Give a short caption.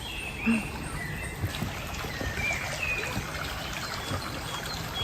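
Shallow creek flowing over pebbles and stones: a faint, steady trickling rush of water, with a few short high chirps scattered through it.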